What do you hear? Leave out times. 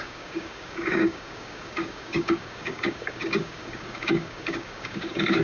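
A cat licking and mouthing the edge of a cardboard box: faint, irregular clicking and rasping of tongue and teeth on cardboard.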